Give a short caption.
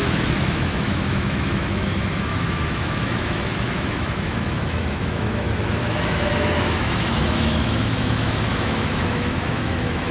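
Vehicle engines running steadily amid road traffic noise.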